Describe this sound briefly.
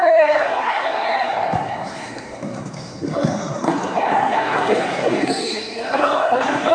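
Futsal ball kicks and bounces echoing around an indoor sports hall, with players' and onlookers' voices throughout.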